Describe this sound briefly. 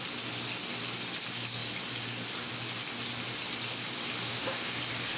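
Meat sizzling steadily in hot fat on a plough-disc griddle over a gas burner.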